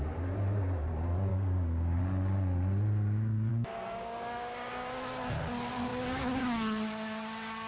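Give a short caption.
Rally cars at full throttle on a special stage, one after another, each engine climbing in pitch and dropping back at upshifts as it accelerates past.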